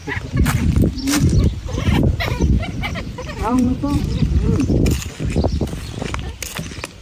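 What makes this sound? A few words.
monkey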